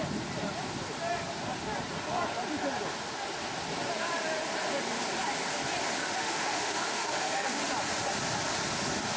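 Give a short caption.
Steady rush of a waterfall, with faint voices of people talking under it.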